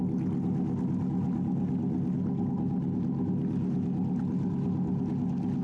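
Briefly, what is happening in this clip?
Motorboat engine running at a steady speed close by, a constant low hum with a rapid even pulse.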